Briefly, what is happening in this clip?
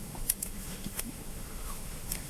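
Two people biting and chewing salted lemon slices: short scattered clicks, over a steady low rumble.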